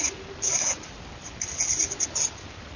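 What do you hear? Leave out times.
Pencil scratching across lined paper in short, faint strokes with brief pauses between them, as lines of a drawing are sketched.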